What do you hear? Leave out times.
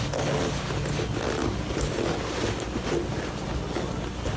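Metal zipper and sheepskin leather of a biker jacket handled by hand: a few short, faint scratchy rasps and rustles as fingers run down the zip.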